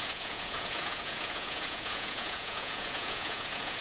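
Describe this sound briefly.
Heavy rain pouring down steadily, a dense even hiss of drops on the deck and leaves, with a few low rumbles underneath at times.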